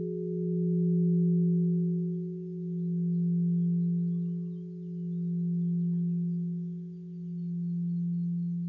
Rue de l'Église, Flines-lès-Mortagne, France - Flines-Lez-Mortagne (Nord) - église
Flines-Lez-Mortagne (Nord)
église - Tintement manuel cloche aigüe
Hauts-de-France, France métropolitaine, France, 28 April, 11:00